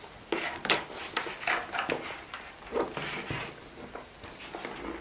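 Hands handling a cardboard kit box: a rubber band pulled off it and the box shifted and tapped, giving a series of short scrapes and knocks.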